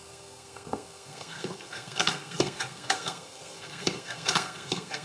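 A 1930s Singer hand-crank sewing machine being cranked slowly and stitching through fabric without jamming. Its mechanism clicks at about two to three clicks a second, starting about half a second in.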